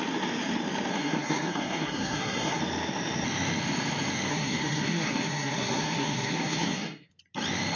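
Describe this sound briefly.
Electric mini food chopper running with its motor cap held down by hand, the blades chopping radish, tomato, green chillies and coriander into chutney.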